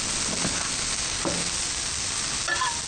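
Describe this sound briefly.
Ground-beef patty sizzling steadily on a hot Camp Chef flat-top griddle.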